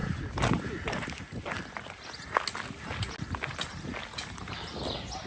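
Footsteps of someone walking on a dirt and gravel trail, a scatter of short knocks, with wind rumbling on the microphone underneath.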